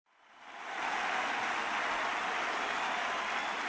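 Audience applause, fading in over about the first second and then holding steady.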